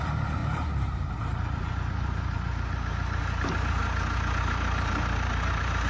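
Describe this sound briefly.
Small crawler bulldozer's diesel engine running steadily.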